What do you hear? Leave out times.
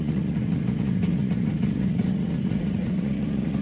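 1964 Yamaha YDS3's 250 cc two-stroke twin engine idling steadily.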